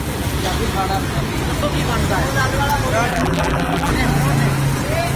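Indistinct chatter of several voices over a steady low hum.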